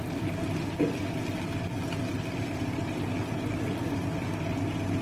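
Ginger-garlic paste and spices frying in hot oil in a kadai, a steady sizzle, with one light knock about a second in.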